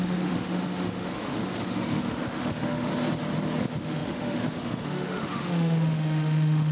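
Towing motorboat's engine running steadily at speed, with rushing water and wind on the microphone. About five and a half seconds in, the engine gets louder and its pitch drops slightly.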